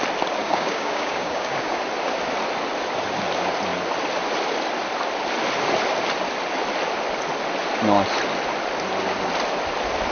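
Shallow river running over a gravel riffle: a steady rush of flowing water.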